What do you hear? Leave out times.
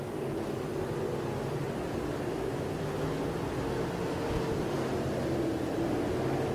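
A pack of dirt late model race cars running laps on a dirt oval. Their engines make a steady drone that swells and fades slowly as the cars circle.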